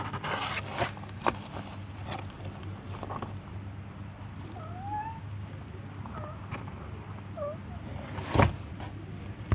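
Young kittens mewing faintly: a few short, thin, high mews, one rising and one dipping then rising, about halfway through. Scattered knocks and rustles around them, the loudest a thump near the end.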